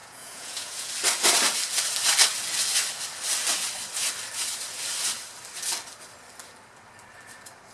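Plastic wrapping crinkling and rustling as hands unwrap small parts, with many small crackles for about six seconds, then only faint rustles.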